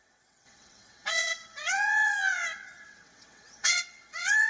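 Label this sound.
peacock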